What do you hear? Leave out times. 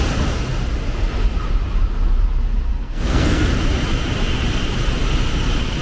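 Shinkansen bullet trains running along a station platform at speed: a loud, steady rush of air and wheels, with wind buffeting the microphone.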